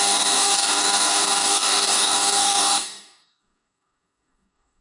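Electric buzzer on a PLC sensor board giving one loud, steady, harsh buzz for about three seconds, then cutting off: the output signal that the LDR light sensor has detected its light path being cut.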